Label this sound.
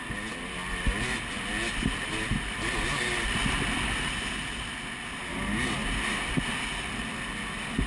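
motorcycle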